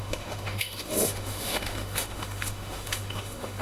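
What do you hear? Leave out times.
Close-miked mouth sounds of a person eating cold noodles: steady chewing and biting with wet clicks and smacks, a few louder moments scattered through, over a steady low hum.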